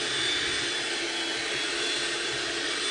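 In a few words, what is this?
hand mixer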